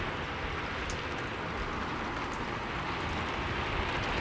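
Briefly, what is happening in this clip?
Steady rain on a sheet-metal roof.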